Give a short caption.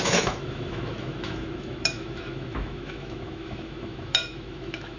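Microwave oven running with a steady hum, under scattered knocks and clinks.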